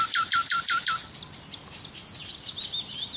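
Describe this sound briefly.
A small songbird singing.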